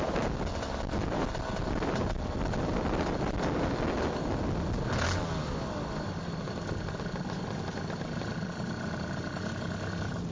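An 80cc two-stroke shifter kart engine heard from onboard, running as the kart slows and rolls in behind other karts. A short sharp sound comes about halfway through, and a steady whine runs through much of the second half.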